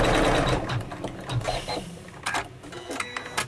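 Computerised embroidery machine stitching a placement line at a fast, steady pace, stopping about half a second in as the placement outline finishes. After that come a few light clicks and rustles of the hoop and fabric being handled.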